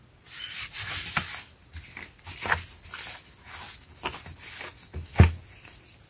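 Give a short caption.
Gloved hands handle a plastic jug of pine cleaner and work its cap and foil seal loose, making scattered small clicks, crinkles and rustles.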